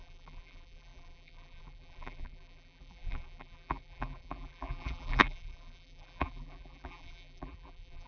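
Footsteps and rustling through tall grass, with irregular sharp knocks about once a second, the loudest about five and a half seconds in.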